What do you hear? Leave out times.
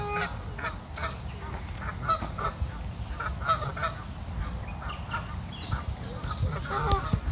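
Canada geese honking, many short calls one after another.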